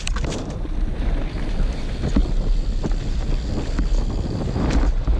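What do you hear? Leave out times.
Wind buffeting the microphone of a mountain bike's action camera as it rides fast down a dirt trail.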